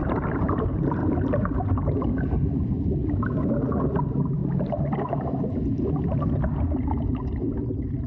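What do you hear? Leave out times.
Ambient underwater-style soundtrack bed.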